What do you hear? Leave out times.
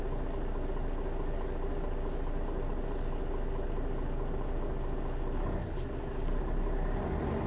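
Mercedes-Benz Citaro city bus engine idling steadily at a standstill. Its low note shifts.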